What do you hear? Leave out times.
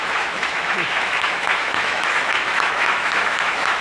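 An audience applauding steadily, with one person's sharp claps loud and close over the general clapping.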